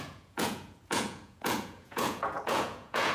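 Hammer blows driving nails into a timber roof frame, a steady run of about two strikes a second that stops near the end.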